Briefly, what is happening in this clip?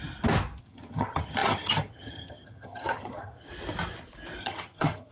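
Hammer blows on a Robertson screwdriver bit used as a punch on a small electric motor's housing, knocking it apart for scrap. Two single knocks early on, some light metal clatter.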